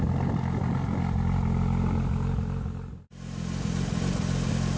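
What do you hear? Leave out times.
Turbocharged Toyota 2JZ-GTE straight-six, swapped into a Mercedes 500SL, running steadily at a low, even engine note.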